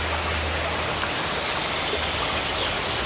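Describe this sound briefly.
Steady rush of a mountain stream cascading down a waterfall.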